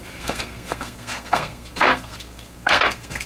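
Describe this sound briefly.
Handling noise as grip tape is laid on a wooden ramp: a few sharp knocks with two stretches of rustling in between.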